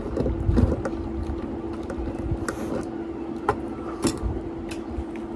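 Small sounds of a meal: a few sharp clicks and knocks of a bowl and a mug being handled, over a steady low hum.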